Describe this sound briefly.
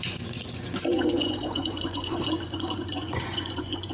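Stainless-steel pet bowls clattering on a wooden floor in a string of short, sharp bursts.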